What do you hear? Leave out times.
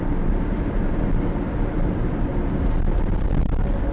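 Car engine and tyre noise heard from inside the cabin while driving, steady and loud.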